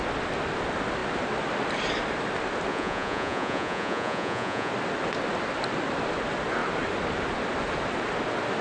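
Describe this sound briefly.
A steady rushing hiss, with a few sharp light clicks of metal tongs against a frying pan scattered through it.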